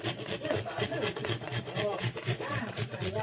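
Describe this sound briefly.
Food being grated by hand on a metal box grater.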